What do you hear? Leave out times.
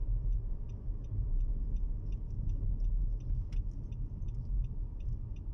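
Inside a moving car: steady low rumble of engine and road noise.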